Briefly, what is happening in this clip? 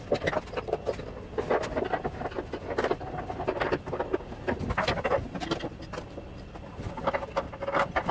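Light, irregular clicks, taps and knocks of a kitchen drawer being handled and fitted into a base cabinet, the drawer box and its front knocking and clicking as they go onto the runners.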